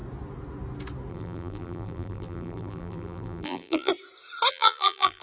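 Steady low road rumble inside a moving car's cabin, cut off abruptly about three and a half seconds in. It is followed by a quick series of short, sharp pitched sounds, about five a second.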